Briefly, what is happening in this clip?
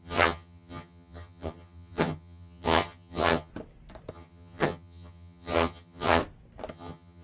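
Sealed trading-card boxes being handled on a table.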